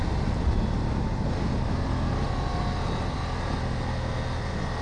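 Honda Africa Twin's parallel-twin engine running steadily under way, mixed with wind and road noise.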